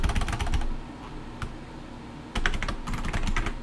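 Rapid typing on a computer keyboard in two short bursts of keystrokes, with a couple of single keystrokes between them.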